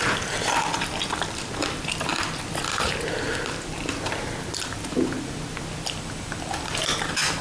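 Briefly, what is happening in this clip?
Close chewing and biting of crisp fried tilapia, with fish bones being crunched: irregular short crunches and clicks.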